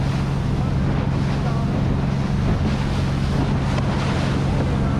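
A boat's engine running with a steady drone under a continuous rush of wind on the microphone and water washing past the hull.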